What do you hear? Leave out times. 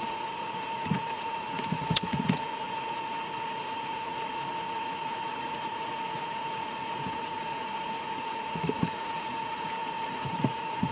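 Steady high hum throughout, with scattered light clicks and taps as small glass tile pieces and tools are handled during tile setting.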